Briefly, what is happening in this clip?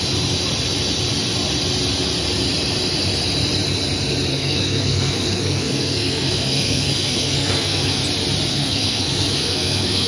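Plastic pipe extrusion line running: a steady machine hum with a strong high hiss from its motors, blowers and pumps.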